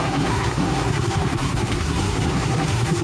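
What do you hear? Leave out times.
Bell UH-1 Huey-type two-bladed helicopter flying overhead, its rotor beating rapidly and steadily.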